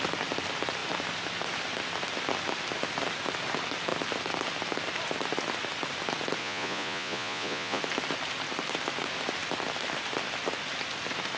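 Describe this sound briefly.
Steady rain falling on forest leaves and branches.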